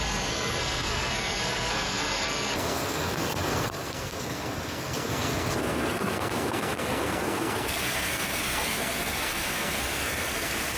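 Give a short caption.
Heavy rain pouring down: a dense, steady hiss of rain on wet ground and water.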